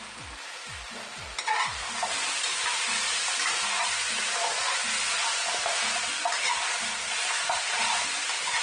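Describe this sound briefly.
Goat meat sizzling in hot oil and caramelised sugar in an aluminium caldero, with a spoon scraping and knocking against the pot as it is stirred.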